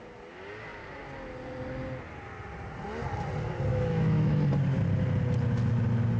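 Snowmobile engine revving harder and growing louder as the sled ploughs through deep powder, then held at high revs and loud for about three seconds; right at the end the pitch starts to drop.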